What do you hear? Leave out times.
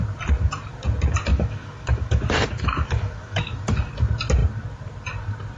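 Computer keyboard typing: irregular keystroke clicks as a command is typed out, over a low steady hum.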